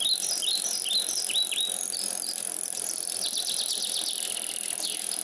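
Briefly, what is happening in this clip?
Several bicycles ridden along a paved path, with a steady sound throughout.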